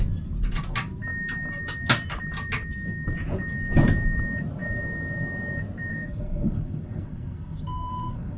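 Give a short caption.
Siemens Avenio tram's door-closing warning.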